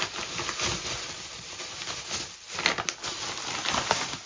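Plastic grocery packaging rustling and crinkling as it is handled, with irregular small crackles throughout.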